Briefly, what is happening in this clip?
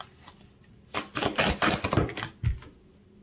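A deck of divination cards being shuffled by hand, in two bursts of rapid clicking.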